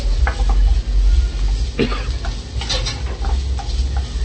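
Diced vegetables sautéing in a metal pan: a steady sizzle, with the scrapes and knocks of a spatula stirring them and the pan being tossed. A low rumble runs underneath.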